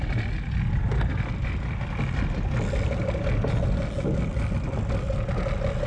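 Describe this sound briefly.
Small outboard motor running steadily at trolling speed, with water rushing past the hull and a few short knocks.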